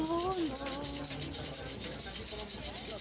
Av 2 Ote, Centro histórico de Puebla, Puebla, Pue., Mexique - Puebla - Mexique
Puebla - Mexique
Ambiance rue 5 de Mayo
Puebla, México, 21 September 2019, 12:00